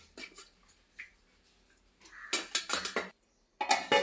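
A metal spoon clinking and scraping against a metal pot as masala is stirred into beef. A few light clinks come first, then two louder bouts of clattering and scraping, about two and a half seconds in and again near the end.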